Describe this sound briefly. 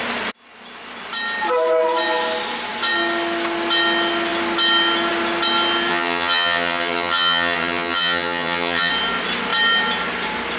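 CTrail commuter train moving slowly along a station platform. After a brief cut, steady tones step up in pitch.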